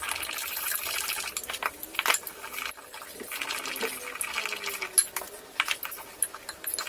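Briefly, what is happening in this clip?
Madeleine batter whisked by hand with a silicone-coated whisk in a glass bowl: faint wet swishing and slapping in spells, with a few sharp clicks of the whisk against the bowl.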